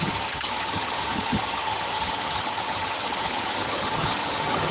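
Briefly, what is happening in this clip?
Steady high-pitched insect drone.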